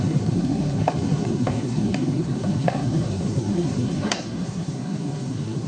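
A plastic spatula stirring food in a pot, with light scrapes and taps against the side every second or so and a sharper knock about four seconds in, over a steady low rumble.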